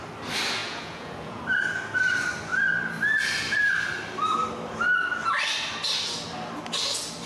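Baby macaque crying in distress: a quick run of short, high, whimpering calls, each held at one pitch, mixed with breathy, hissing cries before and after.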